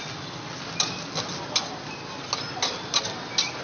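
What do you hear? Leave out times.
Metal ladle clinking and scraping against a steel wok as meat in sauce is stir-fried, in irregular sharp clinks, over a steady hiss of frying.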